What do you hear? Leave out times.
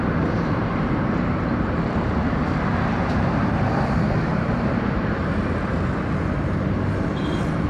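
Steady rumble of an Airbus A380's jet engines at taxi power.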